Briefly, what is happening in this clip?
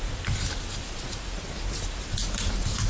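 Square of origami paper being folded and creased by hand on a table.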